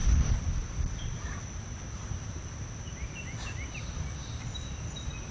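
A steady high-pitched insect trill, cricket-like, over a low rumble of wind on the microphone, with a sharp knock just after the start and a few short bird chirps midway.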